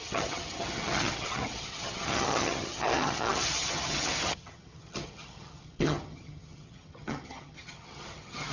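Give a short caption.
Rustling and scraping of packing material as a wrapped statue is unpacked by hand.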